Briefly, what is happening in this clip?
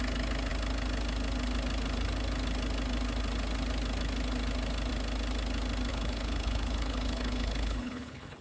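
Ford Focus 1.6 TDCi four-cylinder turbodiesel idling steadily on its first run after an oil and filter change.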